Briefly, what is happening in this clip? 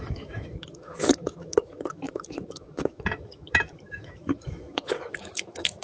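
Close-miked eating by hand: a person chewing rice and spicy rohu fish curry with wet mouth clicks and smacks, while fingers squish and scrape the curry-soaked rice across the plate.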